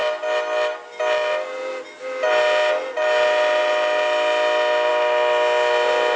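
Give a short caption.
Steam chime whistle of Santa Fe 4-8-4 No. 3751 blowing a series of blasts: a long blast, softer single-note tones, several short blasts.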